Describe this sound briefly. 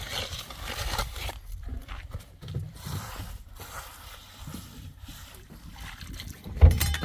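A steel trowel scraping and spreading wet cement along a block wall in short strokes.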